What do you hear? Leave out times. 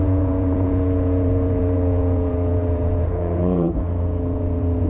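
BMW X3 M's S58 twin-turbo inline-six through a resonator-delete exhaust, heard at the tailpipes while driving. It drones steadily at light throttle with the pitch slowly sinking, and several times the revs climb under acceleration and step down at gear changes.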